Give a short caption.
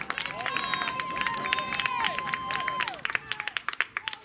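Men's voices shouting and calling out.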